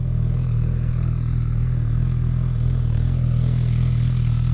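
2018 Honda CB1000R's 998 cc inline-four idling steadily through its stock exhaust, a fairly loud note that the rider reckons is close to the legal inspection noise limit.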